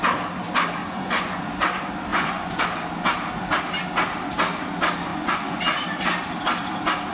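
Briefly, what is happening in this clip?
Collett 0-6-2 tank steam locomotive No. 6619 hissing steadily with steam as it stands.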